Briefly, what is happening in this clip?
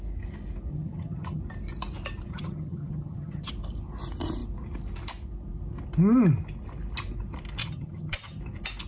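Metal spoon and fork clicking and scraping against ceramic plates, with chewing, over a steady low hum.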